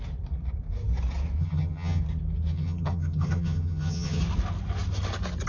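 Fingers rubbing and handling a cardstock box while its glued tabs are pressed together. The paper makes light, irregular scratching and rustling that gets busier in the second half, over a low steady hum.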